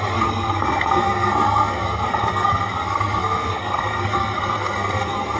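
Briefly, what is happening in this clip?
Wind buffeting the microphone of a camera riding on a moving bicycle, over the hum of tyres on tarmac, with scattered clicks and knocks from the bike.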